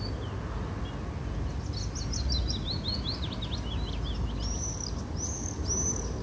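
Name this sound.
songbirds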